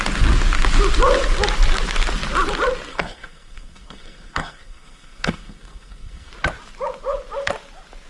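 A steel shovel striking the stony earth of a packed-earth roof: five sharp knocks, roughly a second apart, in the second half. Before them, a louder rustling stretch with short animal calls.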